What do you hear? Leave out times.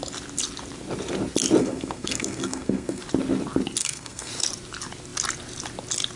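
Close-miked chewing, with many irregular sharp mouth clicks throughout.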